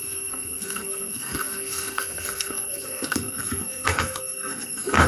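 A few sharp clicks or knocks over a steady faint high-pitched hiss: two close together about three and a half seconds in, then a louder one about a second later.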